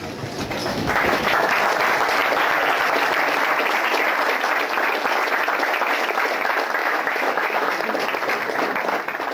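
Audience applauding. The clapping starts thin, swells to full applause about half a second in, holds steady, and dies away near the end.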